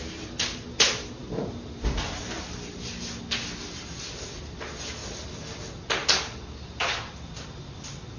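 Chalk writing on a blackboard: sharp taps as the chalk strikes the board, between short scratching strokes, scattered unevenly.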